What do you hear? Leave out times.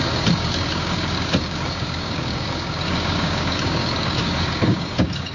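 Heavy truck's diesel engine running steadily. It is pulling a lowbed trailer loaded with a dozer.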